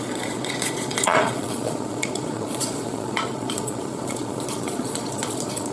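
A drinking glass set down on the table with one sharp knock about a second in, then chopsticks lightly clicking and stirring in a bowl of noodles.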